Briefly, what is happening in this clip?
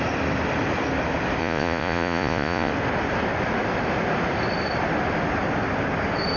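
British Rail Class 47 diesel-electric locomotive running under power as it hauls passenger coaches past, its engine and the wheels on the rails growing louder as it draws near.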